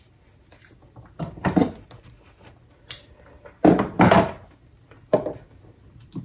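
A few short knocks and rustles of small things being handled and set down on a table, the two loudest in quick succession about halfway through.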